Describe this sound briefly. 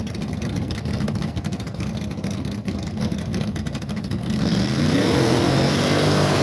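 Drag-race Chevrolet Nova's engine running steadily with a rapid pulsing rumble at the starting line.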